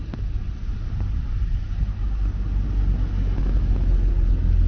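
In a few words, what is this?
vehicle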